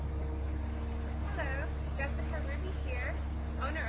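Steady low rumble and hiss of a pond fountain's falling water, with a woman's voice starting to speak partway through.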